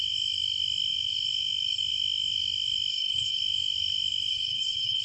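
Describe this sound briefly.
Crickets chirping in a steady, unbroken high-pitched chorus.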